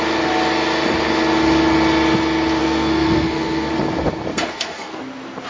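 Truck-mounted hydraulic crane running as its boom is raised: the truck's engine and hydraulic pump give a steady drone with a held whine, which cuts off about four seconds in when the boom stops, followed by two sharp clicks.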